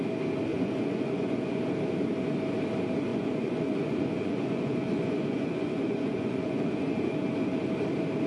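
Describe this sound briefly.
Airliner cabin noise in cruise, heard inside the cabin: a loud, steady drone of engines and rushing air with a steady whine over it.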